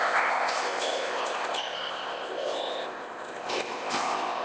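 Table tennis ball clicking off the bats and the table during a serve and rally, over the background noise of a sports hall with chatter from other tables.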